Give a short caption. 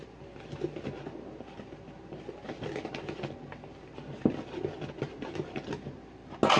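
Wire whisk mixing dry flour and cocoa powder in a plastic bowl.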